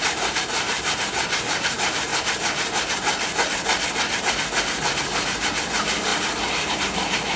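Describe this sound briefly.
A wire brush scrubbed hard and fast over a painted surface, a dense steady rasping of quick strokes.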